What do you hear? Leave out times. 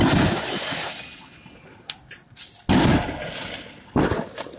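Fireworks bursting: four loud bangs.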